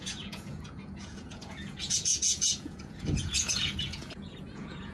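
Birds chirping in two short bursts of quick, high chirps, with a single dull thump between them.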